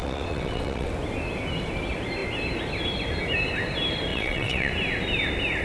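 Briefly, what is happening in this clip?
Outdoor ambience: steady background noise with a bird calling, first a thin high note.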